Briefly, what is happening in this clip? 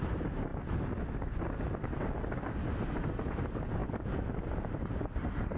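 Steady wind noise buffeting the microphone while riding in road traffic, with the running of motor scooters and cars mixed in underneath.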